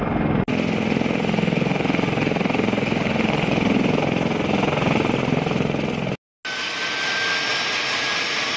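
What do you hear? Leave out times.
CH-53E Super Stallion helicopters' rotors and three turboshaft engines running loud and steady as the aircraft hover and land.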